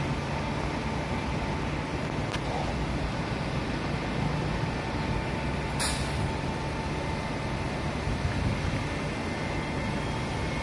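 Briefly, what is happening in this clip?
SMRT C151A metro train pulling away from an elevated station.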